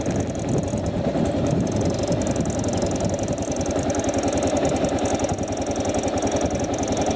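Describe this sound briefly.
Motorcycle engine idling steadily with a fast, even pulse.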